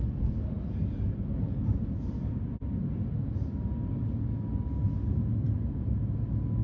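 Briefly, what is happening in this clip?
Oslo Metro train heard from inside the carriage while running: a steady low rumble of wheels on rail.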